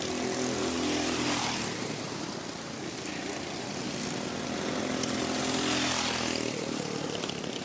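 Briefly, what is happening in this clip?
Racing kart engines going past one after another on a kart track, their high-revving buzz swelling and fading with each pass and the pitch sliding up and down as the drivers shift speed through the corners.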